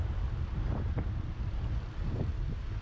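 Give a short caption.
Wind buffeting the microphone of an action camera riding along on a bicycle: a steady, loud low rumble with a hiss on top.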